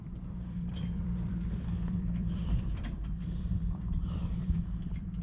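An off-road vehicle's engine running steadily at low speed, with scattered ticks and crunches over it.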